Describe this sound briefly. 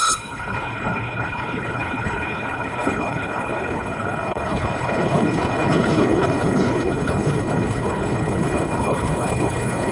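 Train horn sounding for a grade crossing.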